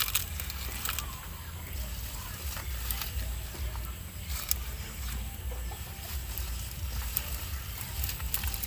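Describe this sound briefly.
Fresh leaves rustling and crackling as they are pressed by hand into a steel pot, with scattered sharp clicks over a low steady rumble.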